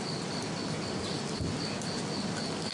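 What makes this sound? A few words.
cat eating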